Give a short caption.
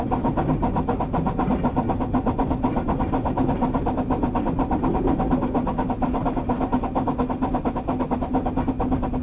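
Narrow-gauge steam tank locomotive No. 7 'Tom Rolt' running along the line, heard from on the engine itself: a steady, fast, even beat over a constant low hum, with a little steam hiss.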